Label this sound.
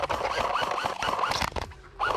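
airsoft gun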